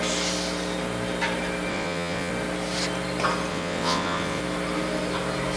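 Collectible trading cards being handled and laid down: about half a dozen short, soft swishes and slides over a steady electrical hum.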